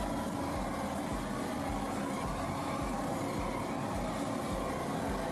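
Propane weed-burner torch burning steadily while preheating a cast iron brake drum for welding, with a low throb about twice a second.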